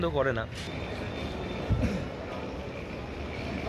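Steady rumbling background noise on a railway station platform, with a short low thud about two seconds in. A few words of speech come first.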